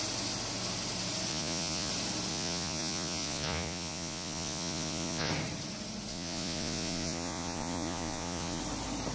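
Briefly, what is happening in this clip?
Steady running of a mobile trommel screen and wheel loader, with wood chips tumbling in the turning drum and pouring off the conveyor.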